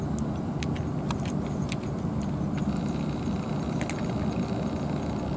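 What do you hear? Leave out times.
A cat eating from a plastic dish, heard as faint, irregular small clicks. Under it runs a steady low rumble like distant road traffic.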